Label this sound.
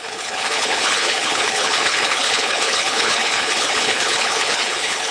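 bandsaw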